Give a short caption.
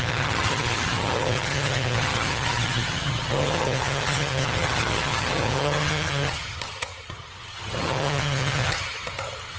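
2012 MINI Roadster (R59) engine revved over and over through its tuned exhaust, the pitch rising and falling with each blip.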